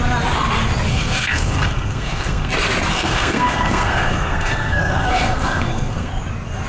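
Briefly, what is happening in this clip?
Roosters crowing.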